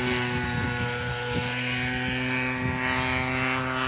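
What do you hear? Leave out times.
Radio-controlled model airplane's 33cc two-stroke gas engine and propeller.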